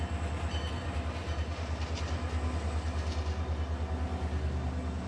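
CSX diesel locomotive passing close by, with a loud, low, rapid and even throb.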